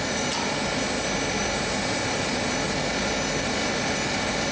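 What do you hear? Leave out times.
Powder grinding mill running steadily, grinding coarse cocoa shell powder into fine powder: a loud, dense mechanical noise with several steady whining tones.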